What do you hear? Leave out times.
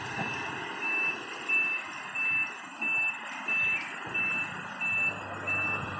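Truck reversing alarm beeping: one short high beep repeating at a steady pace, over the engines of passing trucks, motorcycles and a car.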